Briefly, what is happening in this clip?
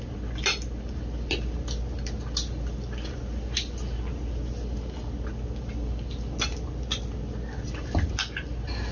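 Forks clinking and scraping on dinner plates while people eat, in scattered sharp taps and clicks, a few of which ring briefly.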